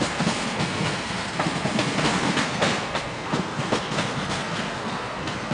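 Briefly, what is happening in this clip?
Freight wagons rolling past close by: a steady rumble of steel wheels on rail, with dense clicking as the wheels run over the rail joints.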